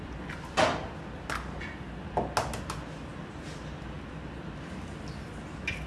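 Eggs knocked and cracked against the rim of a stainless steel mixer bowl: a few sharp knocks, the loudest about a second in, over a steady low hum.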